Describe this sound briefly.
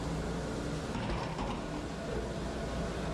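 Running water during dishwashing.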